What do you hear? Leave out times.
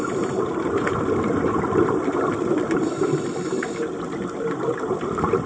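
Scuba regulator breathing underwater: continuous bubbling and gurgling of exhaled air.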